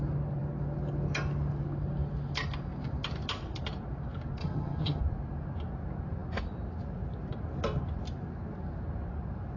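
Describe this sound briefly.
Hand-tool work: a socket ratchet clicking in short quick runs, among scattered sharp clinks and knocks of tools and parts.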